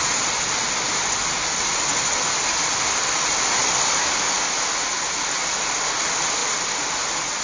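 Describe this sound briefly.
Steady rain falling in a thunderstorm.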